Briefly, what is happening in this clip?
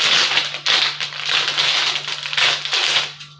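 Plastic bag of lumpia wrappers crinkling as it is handled and snipped open with scissors.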